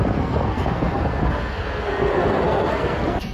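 Wind buffeting the microphone outdoors, a loud rumbling noise with a faint steady hum in the middle. It cuts off abruptly near the end to quieter indoor room sound.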